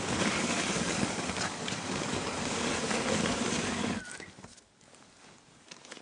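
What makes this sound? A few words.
sled runners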